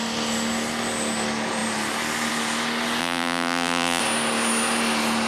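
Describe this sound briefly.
International 966 Pro Stock pulling tractor's turbocharged diesel engine revving up and held at high, steady revs under load, with a high whistle above the engine note.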